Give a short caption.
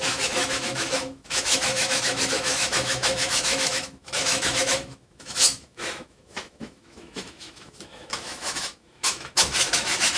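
Abrasive rubbed back and forth by hand inside the steel eye of a Land Rover Defender front radius arm, cleaning out the bore for a new bush.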